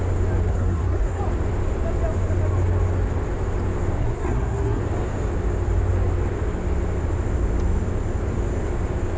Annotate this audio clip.
Soundscapes > Urban
250823 101954 PH Harbour from a hill
Harbour from a hill. (Take 2) I made this recording in the morning, from a hill located near the harbour of Calapan city (Oriental Mindoro, Philippines). One can hear the hum of the harbour, with machines and distant voices, as well as cicadas and insects, birds, and some wind at times. Recorded in August 2025 with a Zoom H5studio (built-in XY microphones). Fade in/out applied in Audacity.
cicadas, harbour, ambience, pier, port, day, ship, Calapan-city, hum, crickets, Philippines, atmosphere, urban, breeze, soundscape, machines, birds, voices, engines, machine, industrial, engine, distant, field-recording, insects